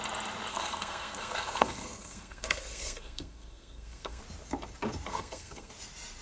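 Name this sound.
gramophone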